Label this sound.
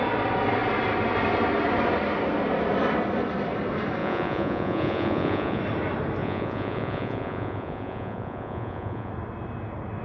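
jet aircraft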